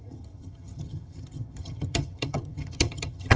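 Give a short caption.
Irregular clicks, taps and knocks of hands and tools working wires in a metal breaker panel.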